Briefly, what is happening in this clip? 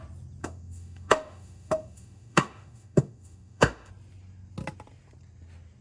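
A dead-blow hammer striking the stuck steel oil pan of a 2002 Ford Focus from below, about ten blows at an uneven pace. Several leave a brief metallic ring. The blows are meant to break the pan's gasket seal loose.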